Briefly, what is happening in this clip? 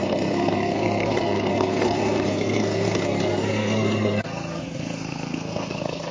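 Small gasoline engine of a mini tiller running under load as its tines churn through wet paddy mud.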